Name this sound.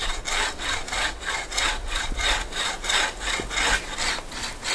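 bow saw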